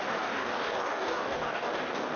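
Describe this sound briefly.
Applause from a roomful of people, many hands clapping at once.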